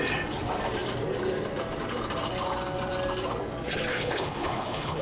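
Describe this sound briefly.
Water running from a tap into a container, with a couple of clunks from handling it.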